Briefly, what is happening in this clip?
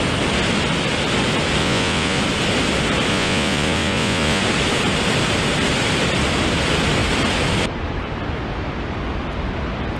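Floodwater pouring down a dam's open concrete spillway: a loud, steady rushing of water.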